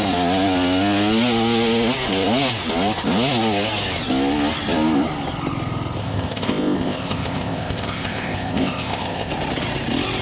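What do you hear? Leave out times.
Enduro dirt bike engine running.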